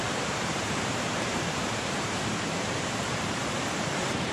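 A creek's water rushing steadily, an even hiss with no breaks.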